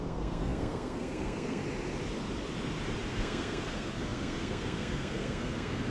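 Steady rush of churning water released through a river dam's spillway gates, with wind buffeting the microphone.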